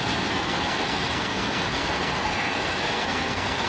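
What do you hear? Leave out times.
A long freight of covered hopper cars rolling past, its wheels making a steady loud rolling noise on the rail.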